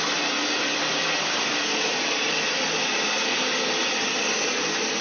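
Bathtub faucet gushing water at full blast into a partly filled tub, a loud, steady rush. The valve handle is already in the off position, so the water won't shut off: a failed valve stem.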